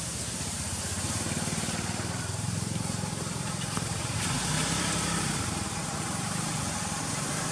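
A motor engine running steadily at low revs.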